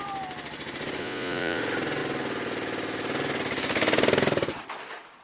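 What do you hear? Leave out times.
Kawasaki dual-sport motorcycle's single-cylinder engine running at low revs as it is ridden up a ramp into a trailer, getting louder toward the top.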